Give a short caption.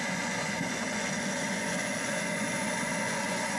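Steady low roar of a 38,000 BTU propane burner firing inside the smoker's round firebox.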